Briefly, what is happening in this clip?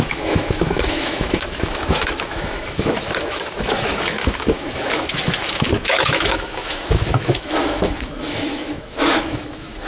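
A hiker's boots knocking and scraping irregularly on rock while scrambling, with heavy breathing close to a body-worn microphone.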